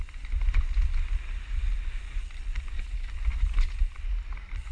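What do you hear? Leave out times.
Mountain bike descending a dirt trail, heard from a camera on the rider: wind buffets the microphone with a steady low rumble, and sharp knocks and clacks come often as the bike rattles over bumps.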